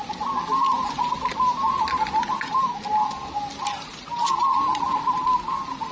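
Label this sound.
zebra dove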